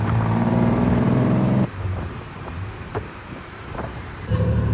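Tuk-tuk engine heard from the passenger seat, revving with its pitch climbing for about two seconds, then dropping off suddenly to the hum of surrounding traffic. The engine pulls loud again near the end.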